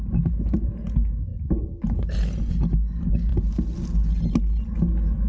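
Mountain bike rolling over a rocky dirt trail: frequent knocks and rattles from the bike and tyres on stones, over a steady low rumble of wind and vibration on the bike-mounted camera's microphone.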